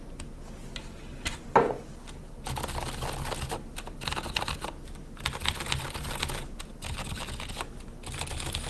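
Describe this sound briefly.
Continuous typing on a Matrix IM+ custom mechanical keyboard fitted with lubed silent Gateron Brown switches, a polycarbonate plate and GMK keycaps: a dense run of short key clicks.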